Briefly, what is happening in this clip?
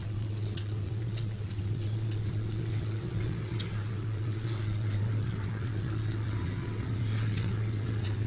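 Kittens eating porridge from a tray: irregular small clicks of lapping and chewing, over a steady low hum.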